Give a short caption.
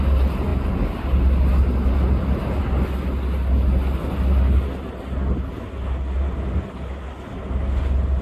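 A motorboat under way on choppy sea: rushing water from the hull and wake.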